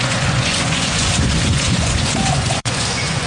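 Outdoor ambience: a steady low rumble with scattered faint crackles, broken by a brief dropout about two and a half seconds in.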